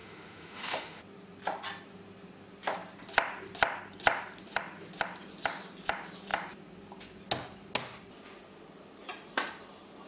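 Kitchen knife chopping vegetables on a cutting board: a run of sharp, irregular strokes, coming quickest about halfway through, with a few slower cuts near the end.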